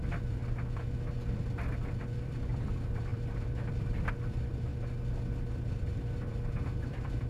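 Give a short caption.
Commercial laundromat tumble dryers running: a steady low hum with a faint constant tone above it, and irregular light clicks and ticks scattered throughout as the load tumbles in the turning drum.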